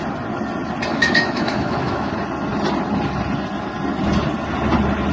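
Hyundai crawler excavator's diesel engine running under load and its steel tracks clanking as it crawls down off a lowboy trailer, with a few sharp metallic clanks about half a second in and again near the middle. A steady engine note comes up about four and a half seconds in.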